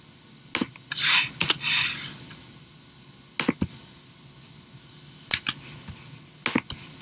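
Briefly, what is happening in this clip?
Computer mouse and keyboard clicks while working in CAD software.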